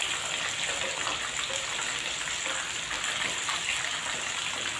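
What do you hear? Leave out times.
Battered squid rings (calamari) deep-frying in hot oil, a steady sizzling hiss with a few louder sharp clicks.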